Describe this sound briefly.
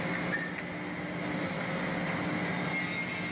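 Two-head CNC tenon milling machine running as it machines wooden parts: a steady motor hum under a continuous whirring cutting and brushing noise, with a few short clicks.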